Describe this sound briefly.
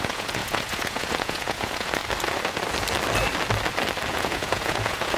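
Steady rain falling and hitting surfaces.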